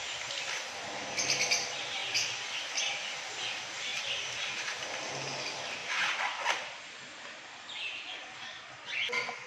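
Flock of caged budgerigars chattering and chirping continuously, with a brief rustling handling noise about five and a half to six and a half seconds in.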